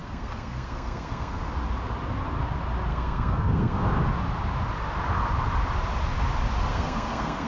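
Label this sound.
wind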